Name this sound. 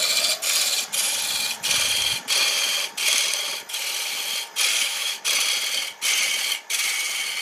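wood lathe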